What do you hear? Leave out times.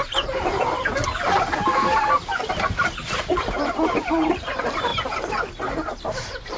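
A flock of hens and roosters clucking and calling continuously, many voices overlapping.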